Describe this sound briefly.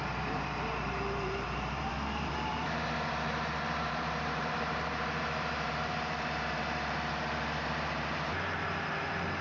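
A vehicle engine running steadily.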